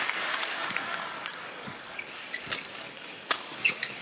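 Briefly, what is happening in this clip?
Badminton rally in a large hall.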